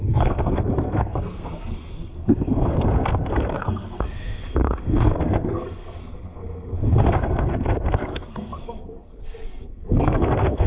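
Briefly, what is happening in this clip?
Scuba regulator breathing underwater.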